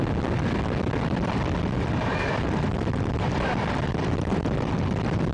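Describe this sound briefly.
Passenger train running at speed, heard from inside the coach.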